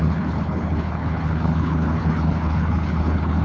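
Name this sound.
tractor engine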